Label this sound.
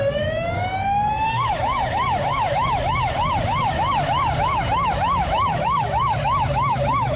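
siren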